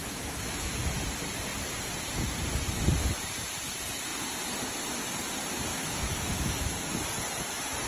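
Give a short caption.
Tall multi-tiered waterfall cascading over rock: a steady, dense rush of falling water. A few brief low rumbles rise out of it.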